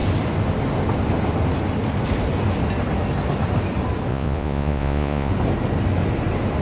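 Steady low rumbling noise of a moving vehicle, with a sharp click at the start and another about two seconds in.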